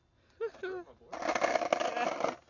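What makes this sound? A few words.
skateboard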